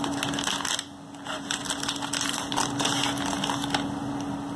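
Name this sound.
foil wrapper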